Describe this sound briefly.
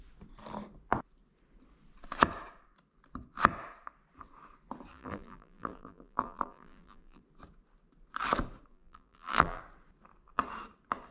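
A chef's knife chopping celery on a wooden cutting board.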